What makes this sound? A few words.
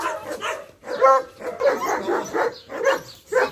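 dog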